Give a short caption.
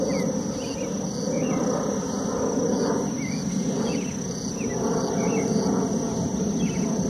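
Field insects, crickets or cicadas, keeping up a steady high trill with repeated chirping.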